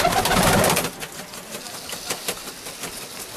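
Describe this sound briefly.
Domestic high-flying pigeons cooing and shuffling.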